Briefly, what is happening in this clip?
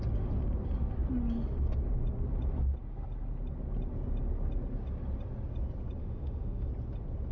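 Car cabin noise while driving: a steady low road-and-engine rumble.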